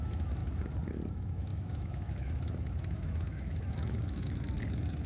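A vehicle engine running steadily, a loud low rumble.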